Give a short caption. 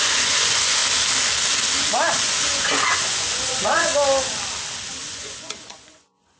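Wet bathua leaves dropped into hot oil in a blackened wok, sizzling loudly as the greens go in and are stirred.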